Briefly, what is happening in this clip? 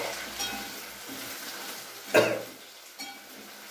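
Scattered light knocks and clatter of small hard objects.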